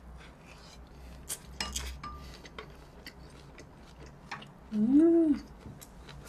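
A person chewing a large sushi roll with closed lips, making soft scattered mouth clicks. About four and a half seconds in comes one short hummed "mmm" that rises and falls in pitch.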